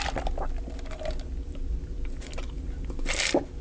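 Gulps and swallows of cold soda drunk from a glass bottle, close to the microphone, with small wet mouth clicks between them; the loudest gulp comes near the end.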